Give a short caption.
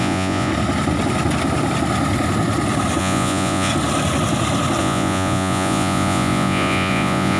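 Ragi (finger millet) harvesting machine running: a steady engine drone with a faint, even high whine over it.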